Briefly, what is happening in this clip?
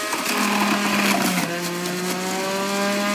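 Electric centrifugal juicer's motor running with a steady high whine.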